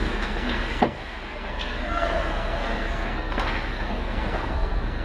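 Ice hockey play in front of the net: steady scraping of skates on the ice with clacks of sticks, and one loud sharp crack about a second in.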